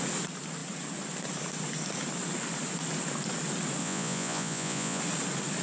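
Rain falling in the forest: a steady hiss with scattered small drips and taps, under a steady high-pitched tone. The level drops suddenly under half a second in, then stays steady.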